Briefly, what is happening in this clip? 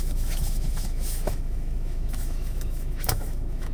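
Inside a stationary car, a steady low rumble from the vehicle, with scattered light taps of raindrops striking the windshield and roof.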